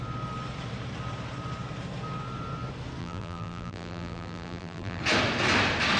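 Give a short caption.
Heavy vehicles at a construction site.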